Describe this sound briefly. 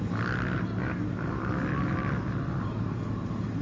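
Pickup truck engines idling steadily, with men's voices calling out several times over them.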